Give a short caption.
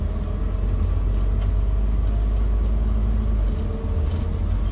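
Scania OmniCity bus engine and drivetrain running while the bus drives, heard from inside the passenger saloon as a deep, steady drone.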